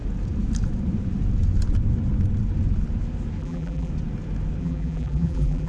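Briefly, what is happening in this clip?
Car interior noise while driving on a wet road: a steady low rumble of tyres and engine, with a humming tone coming and going.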